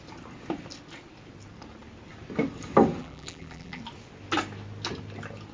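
Mukbang eating sounds: scattered lip smacks and mouth clicks, about six in all, from people chewing fish and poundo eaten by hand.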